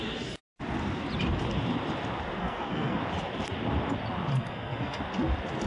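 Outdoor noise: wind rumbling on a phone microphone, with traffic in the background. It follows a brief dropout in the sound under a second in.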